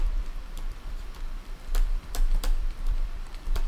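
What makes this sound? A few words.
computer keyboard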